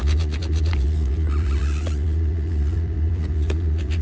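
A coin scraping the latex off a scratch-off lottery ticket in quick strokes for about the first second, with a few more single scrapes near the end. Under it runs a steady low rumble, which is the loudest thing throughout.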